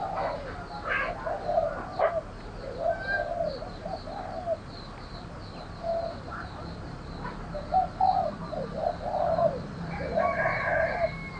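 Spotted dove giving soft, short low coos at irregular intervals. A faint high chirping repeats evenly behind them.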